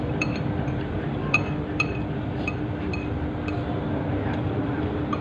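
Metal spoon and fork clinking against a ceramic bowl while eating: about ten light, ringing taps at irregular intervals, over a faint steady low hum.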